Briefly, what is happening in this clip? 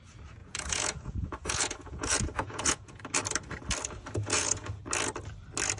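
Ratcheting hand tool clicking stroke after stroke as the screws of a new rear car speaker are tightened down.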